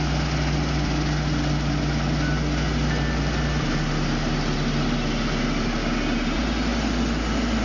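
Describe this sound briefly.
Laverda AL Quattro Evo combine harvester working through a wheat crop: a steady, loud run of engine and threshing noise.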